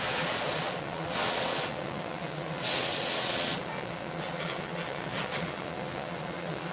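Short bursts of hiss, each under a second and several in a row, over the steady low hum of a glassblowing studio's furnaces and burners.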